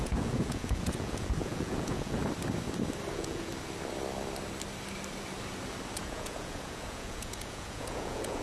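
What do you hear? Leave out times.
Military field recording.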